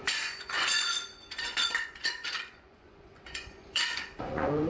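Square steel tubes clinking and clanking, with a metallic ring, as they are set down and shifted against each other on a concrete floor: about half a dozen separate knocks, with a quieter pause in the middle.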